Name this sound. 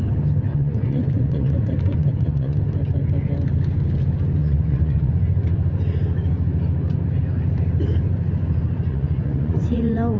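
vehicle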